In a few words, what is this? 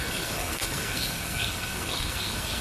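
bird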